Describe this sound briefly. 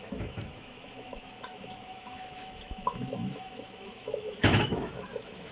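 Mutton and turnip curry simmering in an open clay pot, bubbling and spluttering in irregular bursts.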